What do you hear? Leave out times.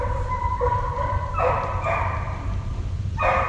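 Deer-hunting hounds baying as they run a trail.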